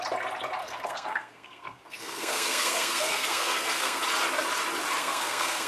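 Rinse water sloshing and pouring off rice in a rice cooker's inner pot, then, about two seconds in, a kitchen tap running steadily into the pot.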